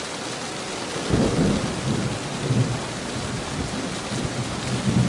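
Heavy rain pouring, with low thunder rumbles coming in about a second in and swelling again several times; it all cuts off suddenly near the end.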